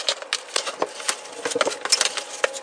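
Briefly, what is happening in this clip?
Clinking and rattling of metal desk-frame parts and hardware being handled and fitted together.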